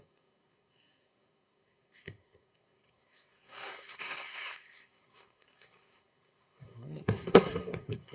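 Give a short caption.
Metal parts and tools handled on a steel workbench while a snap ring is taken off a hand-cranked boat-trailer winch: a couple of sharp clicks, a brief scraping rustle.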